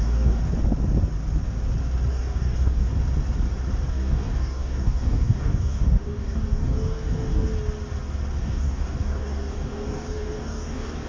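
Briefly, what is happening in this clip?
Chevrolet Niva driving slowly along a rutted forest track, heard from a camera on the bonnet: a steady engine with a deep rumble and irregular jolts from the bumps.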